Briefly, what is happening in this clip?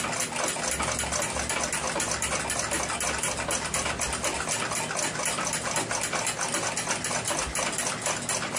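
Mechanical clock ticking steadily, an even run of quick, light ticks.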